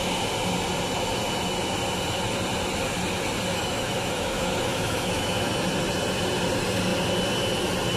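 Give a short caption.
Boeing 777-200ER's two turbofan engines idling as the airliner taxis in to park: a steady jet whine with a high whistle over a low hum.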